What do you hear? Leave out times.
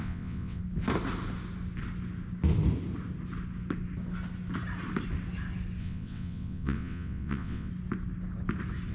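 Tennis balls being served and bounced on an indoor hard court.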